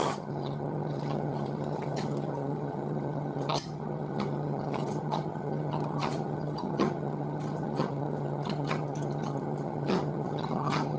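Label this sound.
eating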